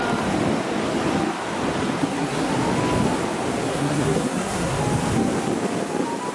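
Strong wind buffeting the microphone over breaking ocean surf, a steady, gusting noise.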